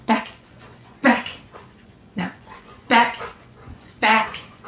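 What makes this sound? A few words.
dog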